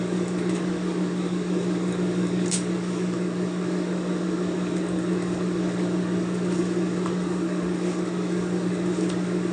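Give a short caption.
Steady low electric hum, with three brief sharp clicks.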